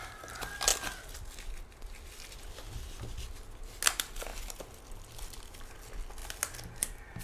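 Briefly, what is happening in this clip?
Plastic packaging crinkling and tearing in several separate bursts as a phone's retail box is handled.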